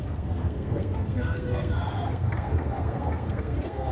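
Busy city street noise: a steady low traffic rumble with indistinct voices of passers-by.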